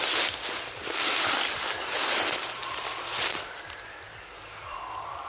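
Footsteps swishing through tall grass, about one stride a second, ending in a sharp click nearly three and a half seconds in.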